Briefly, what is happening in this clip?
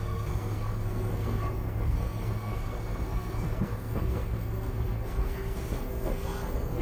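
Onboard running sound of a Fujikyu 6000-series electric train, a converted ex-JR 205-series EMU: a steady rumble of wheels on rail at speed, with a few knocks from rail joints.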